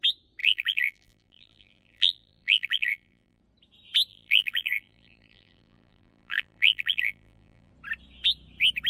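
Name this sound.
bulbul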